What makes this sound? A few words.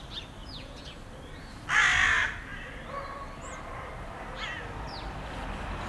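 bird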